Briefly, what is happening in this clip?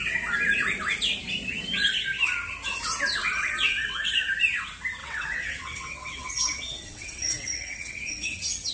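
Several white-rumped shamas singing over one another: a dense, unbroken mix of quick, varied whistles and chattering phrases.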